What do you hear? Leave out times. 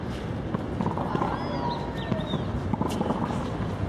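Red low-compression tennis balls struck with rackets and bouncing on a hard court: a scattering of sharp knocks.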